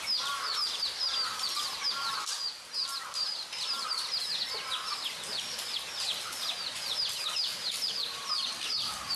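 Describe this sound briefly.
Guinea pigs squeaking.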